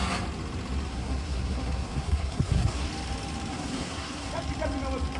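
Engine of a small minibus taxi idling, a steady low rumble.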